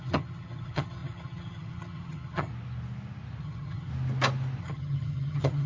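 A steady low engine drone, which grows louder and higher from about four and a half seconds in. Over it come light sharp metal clicks and taps as a car's hood prop rod is unhooked and the hood is lowered.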